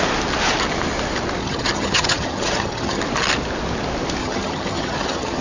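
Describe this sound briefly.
Crisp lettuce leaves being torn and peeled apart by hand: a handful of short, crunchy snaps over a steady background hiss.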